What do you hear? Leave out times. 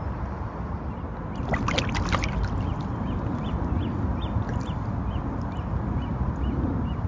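A tench being released from a landing net into shallow water.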